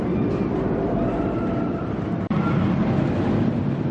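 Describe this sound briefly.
Viper wooden roller coaster train rumbling and clattering along its wooden track, with riders' screams rising and falling over the noise.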